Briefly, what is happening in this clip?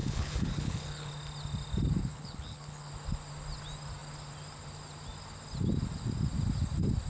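Hands scraping and pulling through loose garden soil to uncover potatoes.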